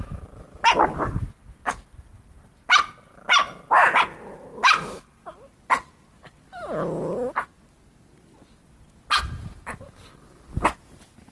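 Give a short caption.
A dog barking: about a dozen short, sharp barks in irregular bursts.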